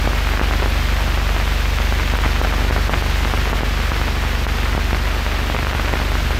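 Old film soundtrack noise: a steady hiss and low hum with scattered faint crackles and clicks.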